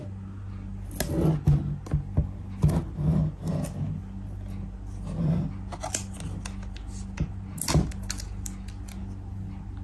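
Hands handling a shrink-wrapped cardboard iPad Pro box: scattered light taps, scrapes and clicks of cardboard and plastic wrap, with one sharp click about seven and a half seconds in.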